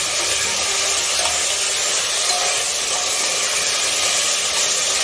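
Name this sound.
frying food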